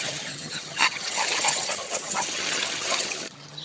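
A dog making small, faint sounds over a steady outdoor hiss, with a few soft clicks and one sharper click about a second in. The background turns quieter shortly before the end.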